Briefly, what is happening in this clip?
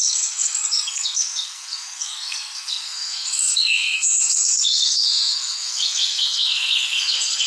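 A songbird singing in four long phrases of fast trills and sweeping whistles, with short pauses between them.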